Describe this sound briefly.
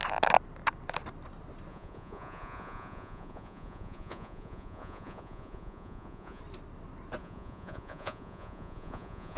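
Truck on the move, heard from inside the cab: a steady low engine and road rumble with scattered clicks and rattles.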